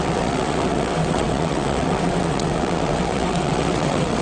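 Kinkisharyo light rail vehicle running with a steady electrical hum over a low rumble, with a few faint ticks.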